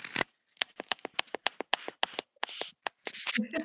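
A quick run of sharp clicks and rustles, about five a second, followed by a brief fragment of a voice near the end.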